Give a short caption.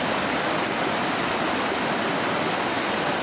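Clear mountain creek rushing over rocks and small cascades, a steady rush of water.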